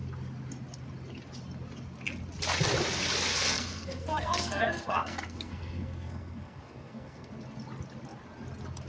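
A magnet-fishing magnet landing in canal water: a sharp splash about two and a half seconds in, followed by a second or so of sloshing. A steady low hum runs underneath.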